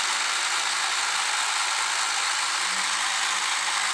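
Small electric motor driving the 3D-printed plastic gears of a DIY turntable, run at full power from an 11.1 V LiPo battery, running loudly and steadily with a dense whirring rattle.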